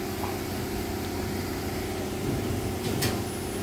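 Steady mechanical hum of a spray booth's ventilation fans, holding several constant low tones over a hiss, with a single short click about three seconds in.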